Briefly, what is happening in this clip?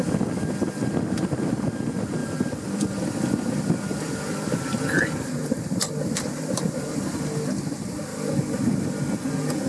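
Steady low hum of an engine running.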